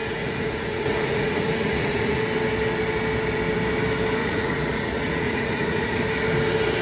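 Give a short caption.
Wet-and-dry canister vacuum running steadily, sucking through an air-conditioner drain pipe to clear a blockage.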